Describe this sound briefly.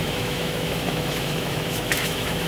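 A steady kitchen hum with a faint steady tone running through it, with light scattered taps and clicks from hands working dumpling dough in a glass bowl.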